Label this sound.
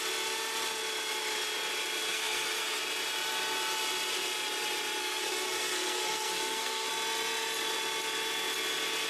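power drill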